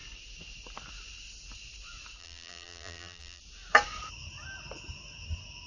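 Steady, faint, high-pitched chirring of insects, with faint small clicks of food being served onto paper plates and one sharp click about four seconds in.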